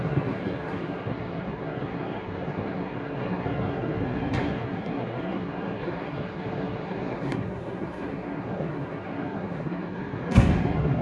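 Steady mechanical hum of a stationary E7-series Shinkansen standing at the platform, with a few faint clicks and a sudden loud clunk about ten and a half seconds in.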